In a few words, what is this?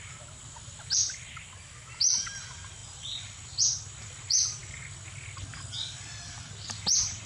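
bird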